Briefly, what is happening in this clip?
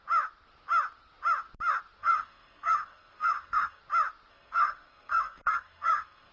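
A partridge (teetar) calling over and over.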